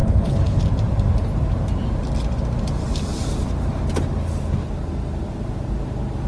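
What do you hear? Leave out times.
Car driving in city traffic, heard from inside the cabin.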